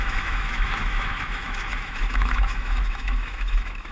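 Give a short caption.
Downhill mountain bike rolling over a rocky gravel trail, heard on a rider-mounted GoPro.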